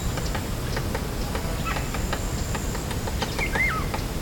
Soundscapes > Nature
woodpecker et alt
Soundscape of dawn in a rural landscape. You can hear: turtledoves, pheasants, magpies, grey crows, sparrows and several other unidentified birds. In the background, there is the chirping of crickets and the sound of cars in the distance or passing on a gravel road near the house. In particular, in this recording, you can hear the sound of a woodpecker repeatedly tapping on the bark of a tree not far from the recording point.
ambience, birds, dawn, field-recording, freesound20, italy, nature, outdoor, summer